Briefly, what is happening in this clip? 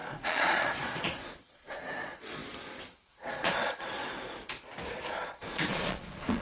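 Heavy, noisy breathing close to the microphone, with handling noise as the person moves.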